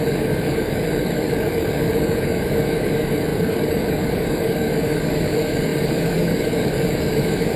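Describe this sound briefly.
Indoor vertical wind tunnel running: a steady rush of fan-driven air up through the flight chamber, with a steady hum underneath.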